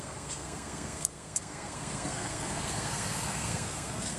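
Steady low outdoor rumble, with a few short sharp clicks about a second in.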